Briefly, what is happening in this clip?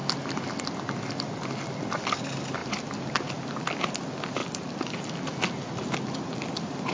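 A dog chewing and gnawing on a chunk of raw green tripe: faint, irregular wet clicks and crunches of teeth working the tough tissue.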